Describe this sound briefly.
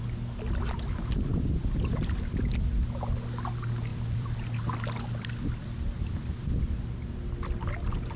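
Kayak paddle strokes dipping into lake water, with small irregular splashes and drips, over wind rumble on the microphone and a steady low hum.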